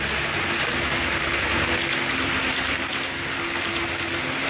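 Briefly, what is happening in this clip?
KATO N-gauge model trains running on track: a steady whir of the small electric motors and wheels rolling on the rails.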